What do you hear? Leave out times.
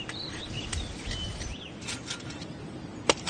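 Kitchen utensil handling: a plastic spatula scraping and tapping as a rice mixture is scooped from a glass bowl and packed into a plastic triangular rice-ball mold on a wooden tray.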